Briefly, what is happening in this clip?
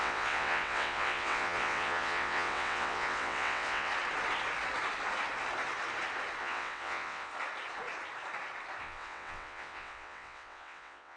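Audience applauding.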